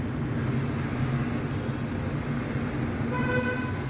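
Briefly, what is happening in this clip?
Cauliflower, potato and soya chunks frying in spice paste in a kadai, a steady sizzle over a constant low hum.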